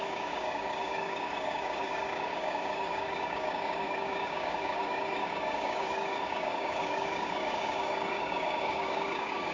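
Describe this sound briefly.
Steady whirring of a radio-controlled model's small electric motor and gears running.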